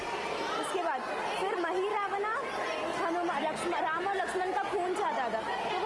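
Speech: a girl talking in Hindi over the chatter of other people in a large hall.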